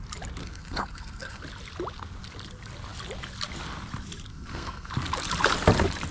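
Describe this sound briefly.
Wind rumbling on the microphone, with small clicks and knocks.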